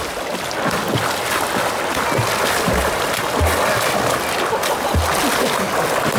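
Splashing of a swimmer's arm strokes and kicks in a river, a steady wash of churned water with several sharp slaps through it.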